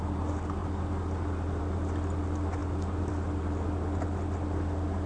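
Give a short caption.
An engine running steadily at a constant pitch.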